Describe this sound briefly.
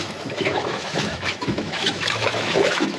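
Irregular splashing and slapping of water, with scattered clicks and knocks.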